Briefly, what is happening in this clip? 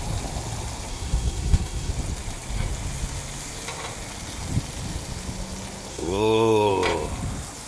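Thin-sliced cheesesteak meat sizzling on a griddle plate in a gas grill, with sharp clacks of metal tongs now and then as it is turned.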